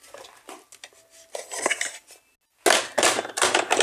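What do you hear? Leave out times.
Hard plastic clicks, knocks and short scrapes from handling a Roomba e5 robot vacuum and its side brush during reassembly.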